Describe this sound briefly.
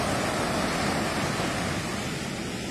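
Surf breaking on a sandy beach, a steady wash of waves with wind buffeting the microphone.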